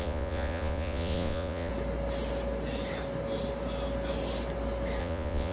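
Short, soft hissing rustles about once a second over a steady low electrical-sounding hum, while hands work the tire on an e-scooter hub motor wheel.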